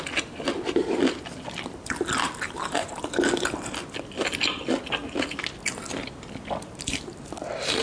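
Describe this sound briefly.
Close-miked crunching and chewing of spicy Thai green papaya salad eaten by hand, with many irregular crisp crunches.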